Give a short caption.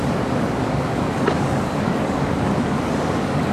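Steady wash of choppy water and wind on the microphone.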